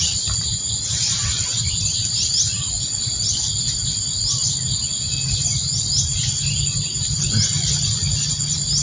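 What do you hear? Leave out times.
Insects trilling steadily, a faint high continuous buzz with regular chirps. A few soft rustles of grass being handled sound now and then.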